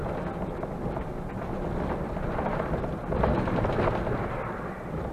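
Mercedes-Benz Conecto city bus on the move, heard from the driver's cab: a steady rumble of engine and road noise with frequent rattles and knocks, growing louder about three and a half seconds in.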